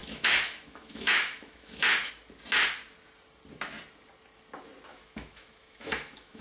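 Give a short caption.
Carrots being peeled over a sink in quick scraping strokes, in short runs.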